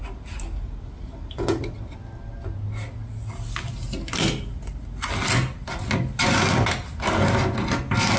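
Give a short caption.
Fingers rubbing a vinyl decal and its paper transfer tape down onto a painted truck tailgate.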